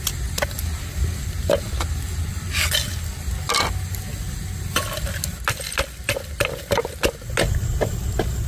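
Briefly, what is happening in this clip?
A blade chopping on wood in irregular sharp knocks.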